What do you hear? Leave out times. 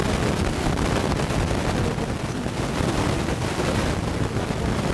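Loud, steady rushing noise that all but covers a woman talking.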